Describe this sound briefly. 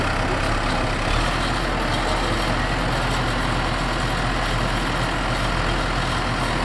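Tractor diesel engines running steadily while working a silage pit.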